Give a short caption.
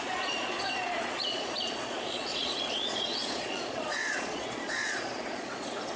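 Birds chirping and calling in quick runs of short notes.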